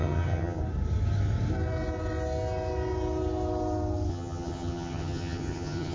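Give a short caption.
Union Pacific freight locomotive's horn sounding four long blasts for a grade crossing, the last two nearly back to back, over the rapid, even ringing of the crossing bell.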